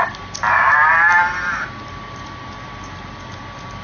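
Young Maltese puppy whining: one cry ends just after the start, then a second, longer whine of about a second and a half follows, its pitch dropping slightly at the end.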